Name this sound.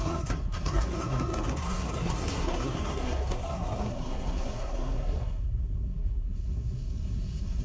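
boat engine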